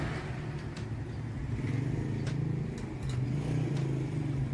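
An engine running steadily, its loudness rising and falling a little, with a few light clicks over it.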